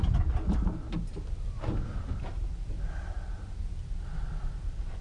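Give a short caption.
Scattered knocks and clicks of a scrapped car's door and seat-belt hardware being handled.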